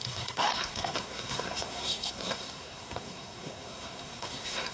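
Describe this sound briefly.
A rabbit making irregular sharp clicks and crunches, in small clusters.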